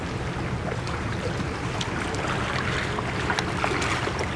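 Harbour ambience: a steady low hum with wind and a general outdoor hiss, dotted with small scattered ticks and taps.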